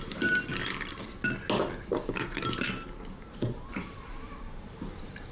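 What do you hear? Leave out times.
Glasses, dishes and cutlery clinking and knocking on a dinner table: several separate sharp clinks, some ringing briefly.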